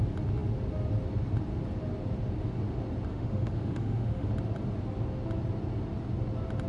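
Steady low road rumble inside a car cruising at highway speed: engine and tyre noise heard from the cabin.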